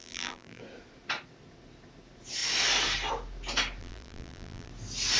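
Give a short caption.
A man breathing hard through chin-ups: short sharp breaths.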